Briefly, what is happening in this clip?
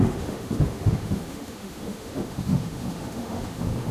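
Thunderstorm.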